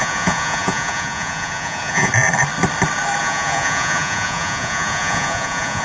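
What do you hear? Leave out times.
Hang-glider variometer beeping, its pitch drifting up and down as it signals climb in a thermal.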